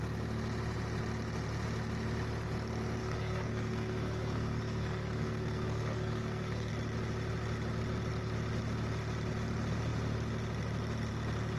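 Farmtrac tractor's diesel engine running steadily at a constant speed, an even hum with a regular low pulse.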